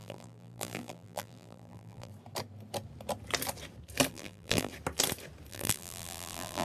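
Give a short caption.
Hands pressing and kneading soft cloud and fluffy slime, making a dense run of small sticky crackles, squelches and air pops.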